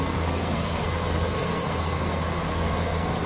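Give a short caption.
Jet engines of an Airbus A320 heard from a distance: a steady low hum and hiss that grows gradually louder.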